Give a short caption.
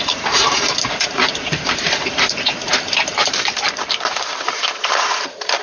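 Many small clicks, taps and clatters of tableware and utensils at a meal.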